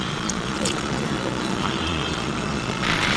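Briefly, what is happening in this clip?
Eating sounds: rice and fish curry worked by hand on a plastic plate.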